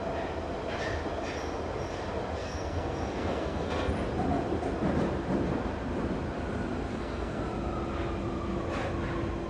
Soundscapes > Urban
London Underground last Train, Bethnal Green Area, UK
Recording from a late night tube train on the London Underground. Somewhere in the Bethnal Green Area, London. UK. 12/12/25
tube, mechanical, Underground, metro, loud, train, Londonunderground